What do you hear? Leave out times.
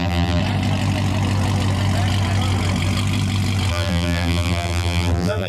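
Dodge Charger V8 idling steadily.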